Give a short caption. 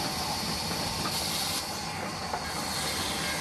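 Belt-driven vertical band saw running steadily and ripping a length of wood into planks, a continuous high whine and hiss of the blade in the wood. Occasional short knocks of timber on the saw table.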